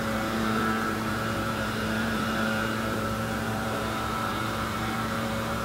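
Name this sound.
motor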